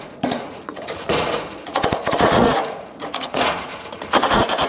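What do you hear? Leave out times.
Cordless impact wrench run in a series of short bursts, undoing the wheel bolts, with small metallic clinks of the bolts between bursts.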